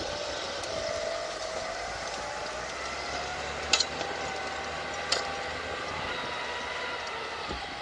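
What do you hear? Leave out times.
Farm tractor diesel engines running under load while pulling tillage implements, with a whining tone that rises and falls in pitch.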